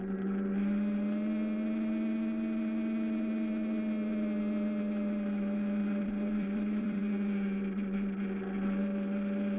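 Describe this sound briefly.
Electric drive of a Power Racing Series kart running at race speed: a loud, steady whine whose pitch drifts up and down with speed.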